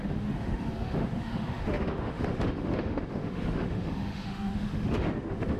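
Several autograss racing car engines running and revving together, a steady engine drone with wavering pitch, with wind buffeting the microphone.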